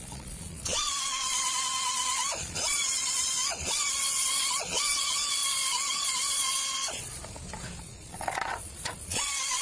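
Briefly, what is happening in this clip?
Air-powered straight die grinder with a round abrasive stone, running with a high whine and a strong air hiss as it buffs the rubber of a motorcycle inner tube around a puncture to prepare it for a hot patch.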